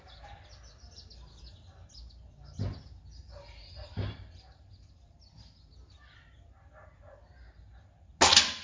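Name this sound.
air rifle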